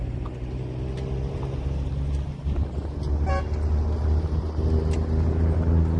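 Car engine running steadily, growing louder, with one short horn toot about three seconds in.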